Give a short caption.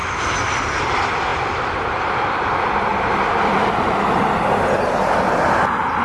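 Turbofan engines of jet airliners, Boeing 737s among them, running at approach power as they come in to land. The sound is a steady jet noise that changes abruptly several times as one aircraft gives way to the next.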